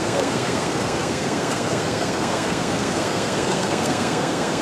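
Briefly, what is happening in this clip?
Steady rushing of fast-flowing river water, an even wash of noise with no breaks.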